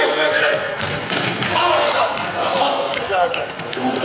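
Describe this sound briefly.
Indistinct men's voices calling out across an echoing sports hall, broken by sharp thuds of a futsal ball being kicked and bouncing on the wooden floor.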